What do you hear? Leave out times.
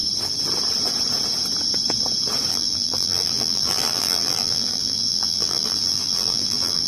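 Steady, high-pitched chorus of night insects trilling without a break.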